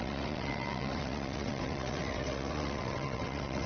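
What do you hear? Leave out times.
Sonalika 90 hp tractor's diesel engine running at a steady speed while pulling a row-crop cultivator through the soil, heard from the operator's seat close to the upright exhaust stack.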